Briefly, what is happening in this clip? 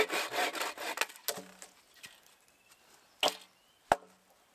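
Hand saw cutting through a dead log in quick, even back-and-forth strokes.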